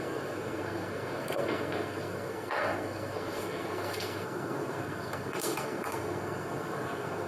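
Small hard clicks and knocks of the frothing attachment being worked off the steam wand of a De'Longhi espresso machine: a couple of light clicks, one sharp click a little under three seconds in, then a quick cluster of clicks about halfway through, over a steady low hiss.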